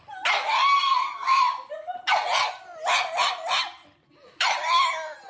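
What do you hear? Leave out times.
A pug howling and whining in a series of about five drawn-out calls, its pitch wavering and warbling within each call, with short pauses between.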